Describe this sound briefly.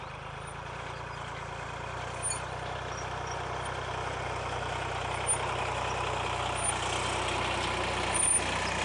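Kubota L3608 tractor's diesel engine running steadily as it pulls a six-disc plough through dry, cloddy soil, growing louder as the tractor comes closer.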